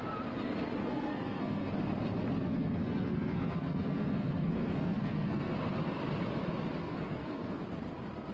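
A Togo stand-up roller coaster train running along its steel track with a steady rumble that swells and then eases off near the end.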